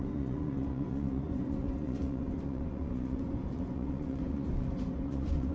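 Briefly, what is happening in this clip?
MAN Lion's City articulated bus's diesel engine and ZF automatic gearbox, heard from inside the cabin.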